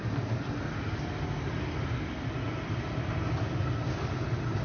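Electric hair clippers buzzing steadily with a low, even hum.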